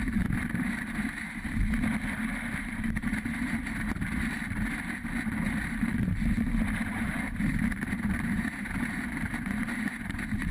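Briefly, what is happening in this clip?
Steady loud rushing and scraping of a ride down a snow-covered ski slope: edges sliding over the snow, with wind buffeting the action camera's housing.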